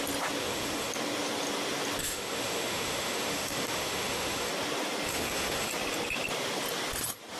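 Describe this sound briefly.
Small steel parts clinking: bolts, washers and nuts being picked up and set onto a lawn mower's steel blade disc, in scattered sharp clicks. A steady hiss of rain runs underneath.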